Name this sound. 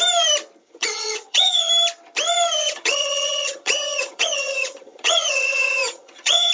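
orbital sander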